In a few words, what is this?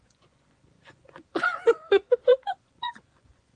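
cat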